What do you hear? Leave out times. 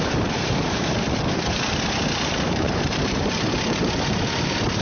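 Onboard sound of a Sodi endurance kart's engine running at racing speed, mixed with heavy wind buffeting on the microphone.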